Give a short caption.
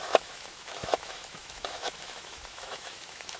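Freezing-rain meltwater dripping, scattered irregular drops and taps.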